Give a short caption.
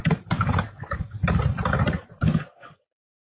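Typing on a computer keyboard, rapid keystrokes in bursts with short pauses between words and lines.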